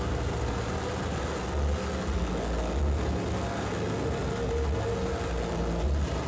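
Harsh noise played live through a rig of effects pedals and a mixer: a dense, steady wall of distorted noise across the whole range, with an uneven pulsing low rumble and a held mid tone underneath.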